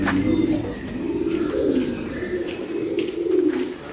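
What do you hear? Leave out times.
Racing pigeons cooing: low warbling coos, one phrase running into the next almost without a break.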